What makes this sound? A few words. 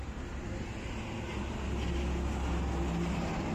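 road traffic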